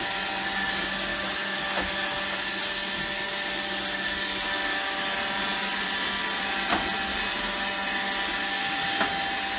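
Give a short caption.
iRobot Roomba robot vacuum running steadily over a hardwood floor: an even motor hum with several steady whining tones and a hiss of suction, broken by a few light ticks.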